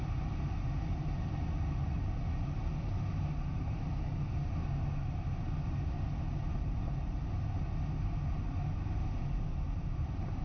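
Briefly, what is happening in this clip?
Steady rush of airflow over a DG-800 glider's canopy and fuselage in fast ridge flight, heard from inside the cockpit as an even, low-heavy roar.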